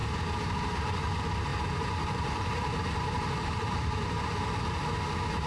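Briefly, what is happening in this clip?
Wet/dry shop vacuum rigged as the blower of a homemade drum furnace, running steadily with a constant motor whine over a low rumble as it forces air into the furnace.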